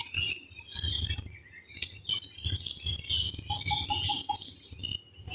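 A spoon scraping and tapping as shrimp paste is spread over wet sponge-gourd leaves on a plate: small clicks and soft knocks, with high chirps in the background and a short run of five quick even tones about three and a half seconds in.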